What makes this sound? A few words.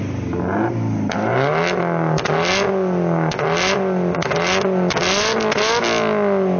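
car engine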